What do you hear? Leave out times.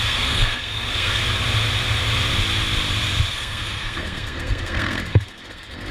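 Motocross bike engine heard from the rider's helmet, revving up and easing off over and over as it accelerates and shifts between corners and jumps.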